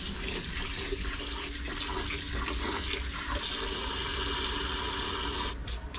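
Water from a dock hose's spray nozzle pouring into a plastic bucket, steady, then stopping and starting in a few short spurts near the end.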